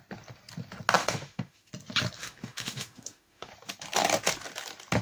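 Thin clear plastic deli tub crinkling and crackling as hands grip it and work at its taped lid, in several short bursts with quiet gaps between.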